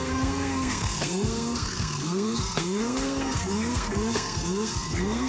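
Turbocharged snowmobile engine revving up and down about twice a second as the rider works the throttle through deep powder.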